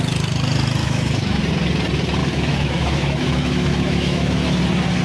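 Fire truck's engine idling close by, with a steady low hum; its note changes about a second in.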